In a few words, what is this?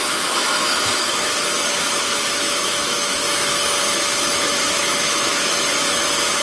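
carpet extractor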